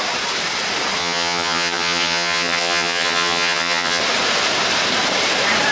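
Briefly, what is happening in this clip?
A steady rushing noise that swells gradually louder, with a faint thin high tone held above it.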